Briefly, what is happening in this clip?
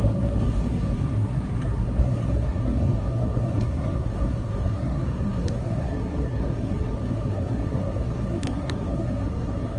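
Cabin noise of an Embraer 190 on the ground.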